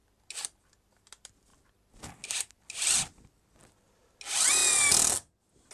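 Metabo SSD 18 LT 200 BL 18 V brushless impact driver on its top 200 Nm setting driving a long screw into a timber block: a few short bursts, then one loud run of about a second as the screw goes in. The speed shows how powerful the driver is at this setting.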